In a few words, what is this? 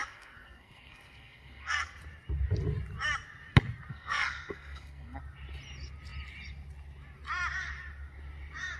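crow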